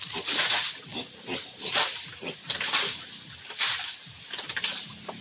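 Domestic pigs squealing and grunting at feeding time, with harsh, noisy cries about once a second.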